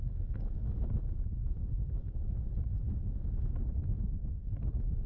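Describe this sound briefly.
Wind buffeting the microphone of a camera on a road bike riding at speed, a loud, steady low rumble.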